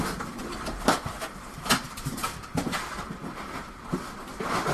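Packaging and parts being handled: irregular sharp clicks and taps, the strongest about a second and two seconds in, over light rustling.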